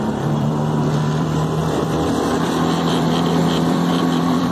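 Tohatsu 15 hp four-stroke outboard running at full throttle, pushing a heavy aluminum jon boat. Its pitch climbs slightly early on and again about two seconds in, then holds steady over the rush of water and spray along the hull.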